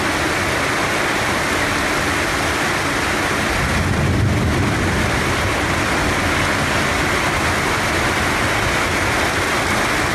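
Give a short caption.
Steady rain falling, a constant even hiss.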